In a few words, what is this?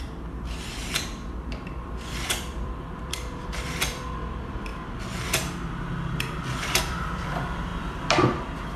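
hand tool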